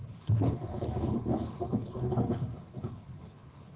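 Kitchen handling noise while vegetables are gathered for a salad: a sharp knock about half a second in, then a couple of seconds of rustling and rummaging that fades out.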